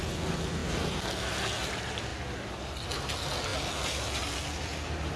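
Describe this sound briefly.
Road traffic passing close by: a steady low rumble.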